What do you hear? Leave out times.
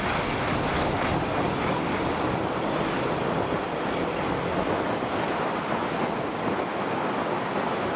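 Steady rush of wind and road noise from a motorbike riding at speed along a highway.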